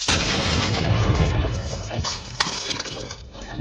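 Tripod-mounted heavy machine gun firing a long sustained burst of automatic fire. It starts suddenly a fraction of a second in and runs for about three and a half seconds.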